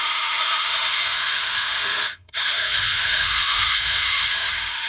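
Yigong 11CH toy RC excavator's small electric motors and plastic gearboxes whirring as it drives forward on its tracks. The whir stops briefly about halfway, then starts again.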